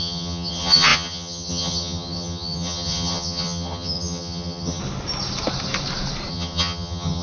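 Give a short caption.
Songbirds chirping in woodland, broken by scattered sharp clacks and knocks of camping gear and a metal ladder being handled.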